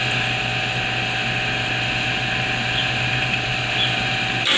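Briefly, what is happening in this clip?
A strand of antique McNeil's H-Plate barbed wire slid back into a metal filing-cabinet drawer.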